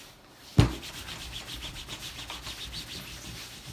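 Two t-shirts being rubbed hard against each other by hand, a steady quick swishing of cloth on cloth, meant to transfer fibres from one fabric to the other. About a second in there is a single sharp thump.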